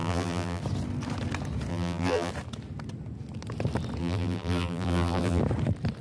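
Woven plastic sack crinkling and rustling as it is handled and pulled open, with irregular crackles and a short falling squeak about two seconds in.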